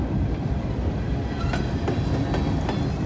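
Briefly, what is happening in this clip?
Covered hopper and tank cars of a freight train rolling past.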